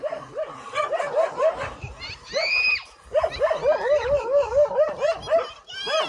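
Street dogs barking in quick repeated volleys of short yappy barks, with one higher-pitched yelp about two seconds in; they are barking at leashed pit bulls walking past.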